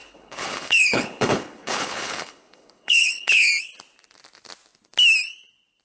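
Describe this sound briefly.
Fireworks going off.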